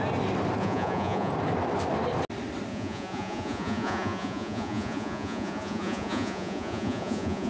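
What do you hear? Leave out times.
London Underground Victoria line train running, heard from inside the carriage: a loud, steady rumble and rattle of wheels and motors.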